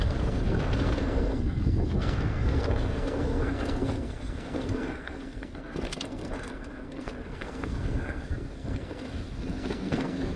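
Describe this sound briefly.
Mountain bike running fast down a dusty, rocky dirt trail: tyres rumbling over the dirt and rocks, with wind buffeting the camera microphone and frequent knocks and rattles from the bike over rough ground.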